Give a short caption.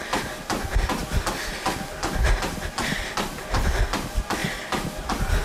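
Running footfalls on a treadmill belt: quick, evenly spaced light thuds at a steady running pace, faint.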